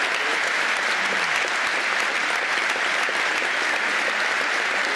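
A large audience applauding steadily at the end of a performance, a dense, even clapping.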